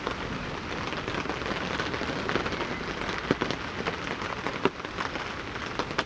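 Steady rain with many irregular sharp taps of drops landing on a tarp shelter overhead.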